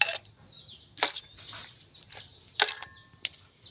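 Sharp knocks and clatter from a terracotta clay mortar being scraped and emptied of pounded noodles onto a steel tray, four distinct knocks spread through.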